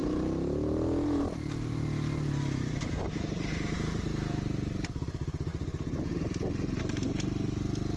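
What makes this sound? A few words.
motorcycle engine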